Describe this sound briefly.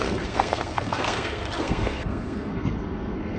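Water splashing and lapping around a kayak.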